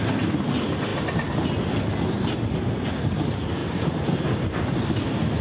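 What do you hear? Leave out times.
Container wagons of a long intermodal freight train rolling past, a dense rumble with wheels clicking over the rail joints.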